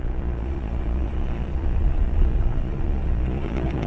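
A car driving, heard as a steady low rumble of engine and road noise that swells slightly about one and a half seconds in.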